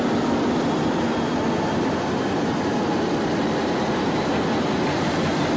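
Diesel-electric locomotive's diesel engine idling, a steady mechanical drone with a faint hum running through it.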